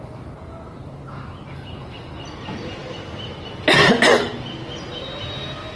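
A person coughing twice in quick succession, two short harsh bursts a little past halfway.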